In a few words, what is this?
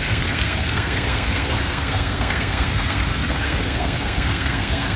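running water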